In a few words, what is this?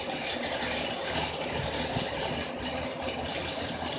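locomotive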